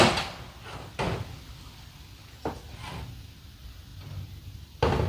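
Hammer blows on a metal shed roof as the tin roofing is taken off: a handful of irregular knocks, a strong one just under half a second in and another about five seconds in.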